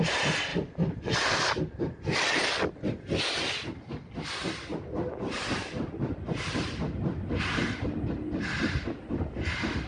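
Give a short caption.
Ivatt Class 2MT 2-6-2 tank locomotive 41312 working steam.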